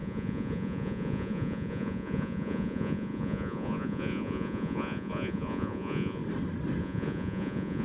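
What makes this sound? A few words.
freight train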